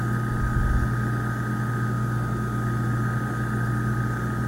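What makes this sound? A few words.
room hum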